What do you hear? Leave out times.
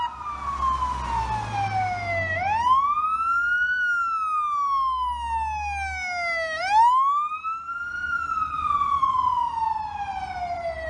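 Wail sirens on fire apparatus responding, pitch rising and falling over and over, over the low rumble of the trucks' engines.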